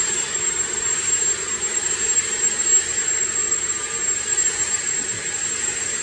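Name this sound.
vacuum cleaner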